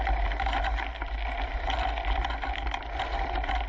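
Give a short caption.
Kona Coiler full-suspension mountain bike rolling along a dirt and gravel trail, heard from a handlebar-mounted GoPro: steady wind rumble on the camera, tyre noise from the trail surface, and frequent clicks and rattles from the bike over the bumps.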